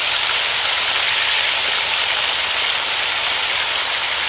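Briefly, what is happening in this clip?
Minced beef tikka patties frying in oil on a hot flat iron griddle (taba).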